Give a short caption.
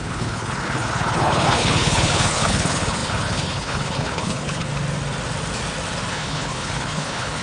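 A motor vehicle passing on the road.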